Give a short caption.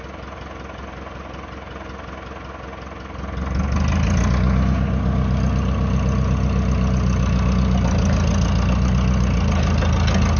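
International Harvester TD-9 crawler dozer's diesel engine idling.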